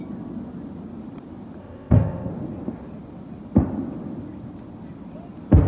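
Three firework bursts going off, about two seconds apart, each a sharp boom that trails off briefly; the third is the loudest.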